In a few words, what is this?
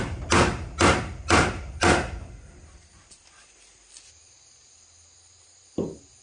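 wood strikes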